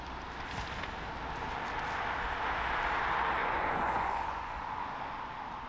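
Airbus H135 helicopter's twin Pratt & Whitney PW206B3 turboshaft engines and main rotor running on the ground before take-off: a steady turbine whine over a low rumble, with a broad rush swelling louder about two and a half to four seconds in.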